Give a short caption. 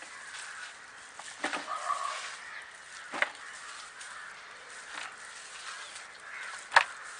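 Birds calling outdoors, with short pitched calls over a steady background hum of chirps. A few sharp knocks come through.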